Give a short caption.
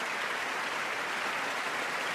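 A large concert-hall audience applauding steadily.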